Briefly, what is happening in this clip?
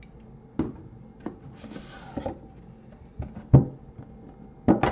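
Hands handling a trading-card box: a cardboard sleeve, a metal tin and a card box inside it being slid, opened, lifted and set down, giving irregular taps, clicks and short scrapes.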